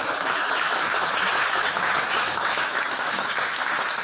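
A congregation applauding: many people clapping their hands at once, steady and loud.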